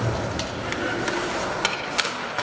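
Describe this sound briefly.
Ice hockey play in an arena.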